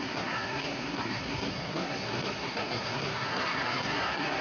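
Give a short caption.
Modular plastic belt conveyors running.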